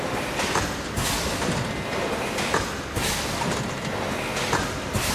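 GC 650-500 automatic plastic thermoforming machine running through its cycle: steady machine noise with a knock followed about half a second later by a burst of hiss, repeating about every two seconds, three times.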